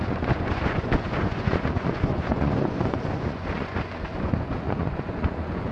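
Wind buffeting the microphone of a riding motorcyclist's helmet camera: a steady rush broken by many short gusts, with the Honda VFR1200's engine running underneath.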